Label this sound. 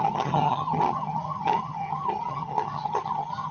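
siren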